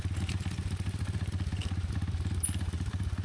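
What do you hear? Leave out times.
Small motorcycle engine running steadily, heard from on the bike as it rides over a rough dirt track, with occasional knocks and rattles from the bumps.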